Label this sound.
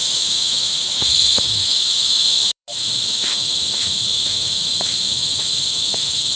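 insects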